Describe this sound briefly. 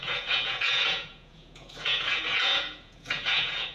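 Chef's knife chopping onions and spring onions on a cutting board: runs of quick knocks of the blade against the board, separated by short pauses.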